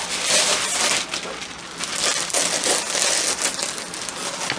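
Crepe paper crinkling and rustling as a roll of it is handled, in two louder spells with a few sharp ticks near the end.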